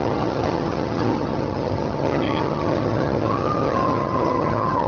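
Tour motor boat's engine running steadily, a continuous rumble under a hiss of noise. About three and a half seconds in, a thin, steady whistle-like tone joins it and holds to the end.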